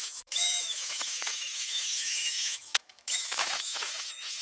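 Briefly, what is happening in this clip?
Ryobi 18-volt cordless circular saw ripping through oriented strand board, its motor whine wavering as the blade cuts. It runs in several stretches that stop and start abruptly.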